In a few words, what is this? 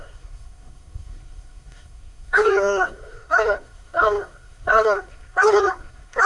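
dog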